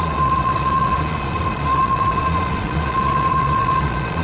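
Steady low engine rumble with a continuous high-pitched whine held on one note over it.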